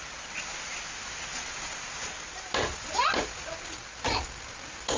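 A heavy knife chopping goat meat and ribs on a wooden chopping block: four sharp chops in the second half, less than a second apart.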